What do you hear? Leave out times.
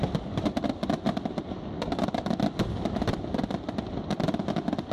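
Dense fireworks barrage.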